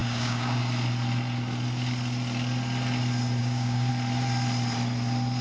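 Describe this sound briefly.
Challenger armoured repair and recovery vehicle's 26-litre V12 diesel running steadily as the 80-tonne tracked vehicle drives, a deep even hum.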